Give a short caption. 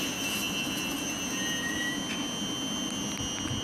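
Great Northern electric multiple unit running past close by.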